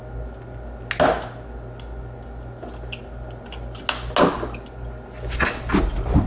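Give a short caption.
Irregular sharp clicks and taps of small hand tools working against a laptop's case at the power-jack corner, about a dozen in all.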